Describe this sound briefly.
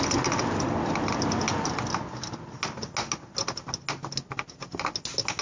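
Metal spark plug socket and extension clicking and rattling irregularly as they are turned by hand, hand-tightening spark plugs into the cylinder head, with a few spells of soft scraping.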